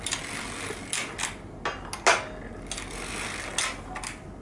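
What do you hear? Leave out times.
Harrison semi-automatic circular sock knitting machine being hand-cranked back and forth while knitting a heel.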